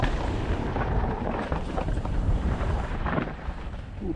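Trek Slash mountain bike riding fast downhill on a bike-park trail: a heavy wind rumble on the microphone over tyre noise on dirt, with many small clicks and rattles from the chain and frame. The rush eases near the end.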